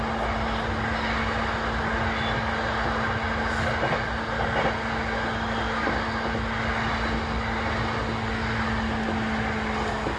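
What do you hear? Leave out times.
Interior running sound of an E233-7000 series electric train's motor car under way: a steady rumble of wheels on rail with the whine of the traction motors and inverter, whose tones drift slowly in pitch. A few louder clacks come from the wheels over the track.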